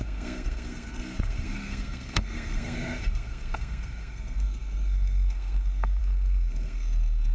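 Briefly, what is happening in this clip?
KTM dirt bike engine revving up and down as the bike is ridden over a rough wooded trail, with wind buffeting the bike-mounted microphone and frequent sharp knocks and clatter from the bike hitting bumps.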